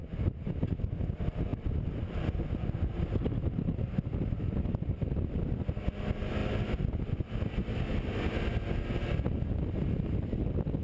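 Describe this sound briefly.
Mazda MX-5 race car heard from onboard at racing speed: its engine running hard under a steady, loud blanket of mechanical and road noise.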